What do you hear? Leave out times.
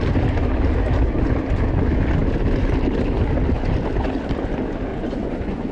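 Wind rushing over the microphone of a camera on a moving mountain bike, with trail and bike noise underneath.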